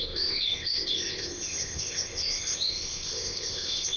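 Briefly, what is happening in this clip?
Woodland birdsong: several small birds singing.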